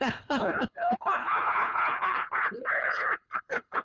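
Several men laughing together, with bits of laughing speech mixed in; near the end the laughter breaks into quick short bursts.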